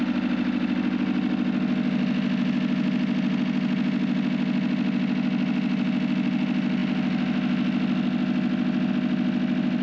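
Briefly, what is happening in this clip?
Massey Ferguson 265 tractor's three-cylinder Perkins diesel engine idling steadily.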